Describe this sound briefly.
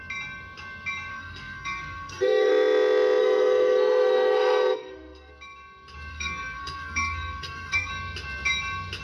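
Nathan K5LA five-chime horn on a California Amtrak cab car blowing four blasts.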